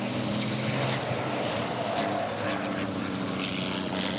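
Diesel engines of racing trucks running hard at speed, a steady drone that holds without sharp changes.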